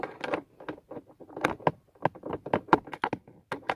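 A ratchet wrench backing out a screw from the console mount: a run of short, irregular clicks and knocks of metal tool on screw and plastic.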